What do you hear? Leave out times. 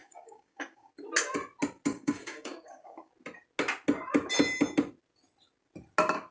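Metal parts and tools clinking and tapping as a snap ring is fitted to lock a car's steering rack bushing: two quick runs of sharp clicks.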